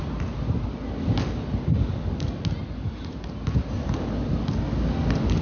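Scattered sharp knocks and thuds at irregular intervals, the loudest about two seconds in, over a steady low rumble.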